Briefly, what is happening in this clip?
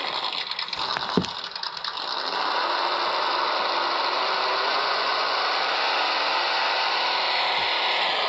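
Small 1/18-scale RC crawler's electric motor and gearbox whirring as it climbs over LiPo battery packs, the pitch rising and falling with the throttle.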